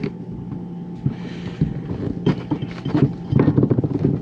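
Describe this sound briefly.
Klein cable cutters biting through a taped stainless-braided PTFE hose: scattered clicks and crunches as the blades work into the steel braid.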